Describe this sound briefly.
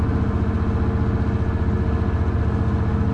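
Class 66 diesel locomotive's two-stroke V12 engine running steadily as the train travels, heard from the cab.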